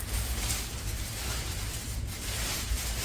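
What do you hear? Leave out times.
Thin plastic rain cover rustling and crinkling in irregular swells as it is handled and pulled over an electric bike, over a steady low rumble.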